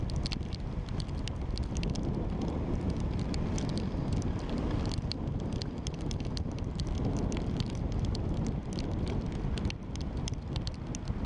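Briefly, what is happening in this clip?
Wind rushing and buffeting over the camera microphone on a moving bike in the rain, with raindrops crackling and ticking against the camera.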